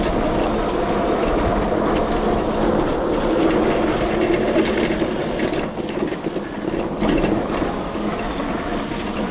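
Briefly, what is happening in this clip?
Sondors MadMods electric moped ridden along a bumpy dirt trail.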